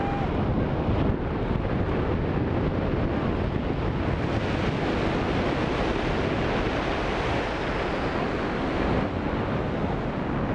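Steady wind rushing over the camera's microphone as a tandem parachute pair glides under an open canopy.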